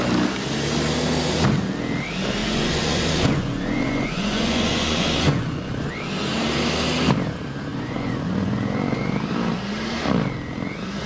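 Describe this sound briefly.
Greenworks 13-amp corded electric snow blower running as it is pushed through piled snow on a walkway, with a hiss of snow being churned and thrown.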